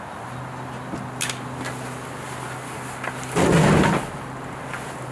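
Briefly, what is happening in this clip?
Methane–air mixture igniting and exploding inside a small clear test box.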